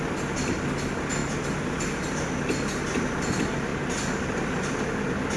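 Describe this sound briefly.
Scania R580 V8 diesel truck engine idling steadily with an even low-pitched note.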